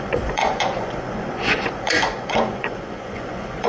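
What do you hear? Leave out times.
Open-end wrench clicking against brass fittings as they are tightened on a pressure washer pump: scattered, irregular metal clicks and taps.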